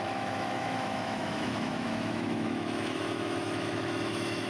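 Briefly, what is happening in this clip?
John Deere 7400 self-propelled forage harvester running under load while picking grass silage, with a Valtra tractor's engine alongside as it draws the trailer being filled.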